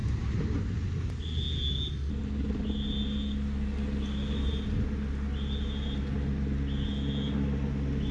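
Motor vehicle engines running steadily as race motorcycles pass with the cycling peloton, with a short high beep repeating about once a second from about a second in.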